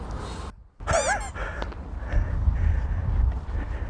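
A brief high-pitched squawking call, its pitch bending up and down, about a second in, followed by low steady outdoor ambience.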